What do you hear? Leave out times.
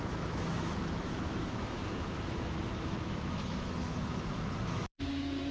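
John Deere STS combine harvesting at close range: a loud, steady mix of engine drone and threshing noise with a faint steady whine.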